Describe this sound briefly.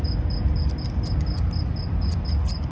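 Barber's scissors snipping through hair in quick irregular runs of sharp little clicks.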